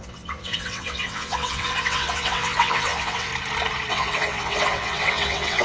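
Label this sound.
pouring water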